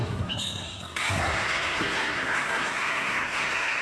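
A sudden loud outburst as a table tennis rally ends, then, about a second in, spectators clapping steadily.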